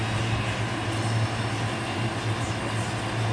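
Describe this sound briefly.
TECO MP29FH portable air conditioner running on its highest setting: a steady rush of air with a constant low hum, a bit loud.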